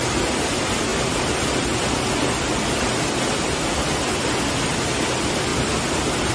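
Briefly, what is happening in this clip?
Steady, even rush of a small waterfall pouring into a rock pool.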